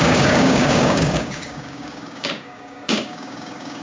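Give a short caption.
Kioti CS2410 compact tractor's diesel engine being started in a semi-cold start, its block heater plugged in.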